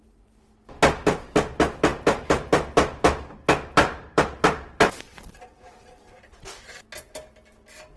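A soft-faced mallet taps a new oil seal into its bore in the aluminium housing of an Aisin AW55-51SN automatic transmission. It gives a quick run of sharp strikes, about four a second, for about four seconds, starting half a second in. A few lighter knocks follow near the end.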